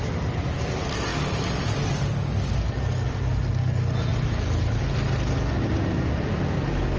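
Steady low rumble of a running engine, a little stronger in the second half.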